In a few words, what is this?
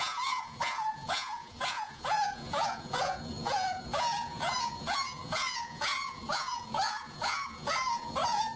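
dog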